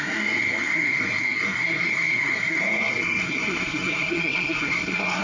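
Kalorik 6-speed stand mixer's motor running with a steady whine, rising in pitch in small steps a few times as the speed dial is turned up.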